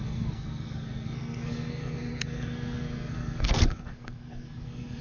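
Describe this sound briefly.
Wind buffeting the microphone, a steady low rumble under a faint constant hum.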